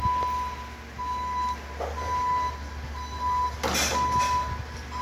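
A garbage truck's reverse alarm beeping about once a second, one steady tone, over the low hum of its diesel engine as it backs up. A short hiss sounds about four seconds in.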